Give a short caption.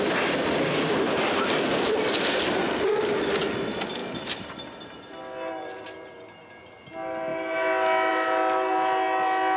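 Diesel freight locomotive's multi-chime air horn sounding two long blasts, a short one and a long one, the standard signal for a grade crossing, as the train approaches.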